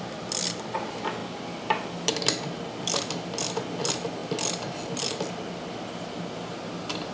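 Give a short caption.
Ratcheting wrench clicking as it is worked back and forth to snug threaded plugs into a brass pressure washer pump manifold.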